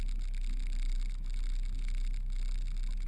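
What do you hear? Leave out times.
A small fishing boat's engine running steadily under way, an even low hum.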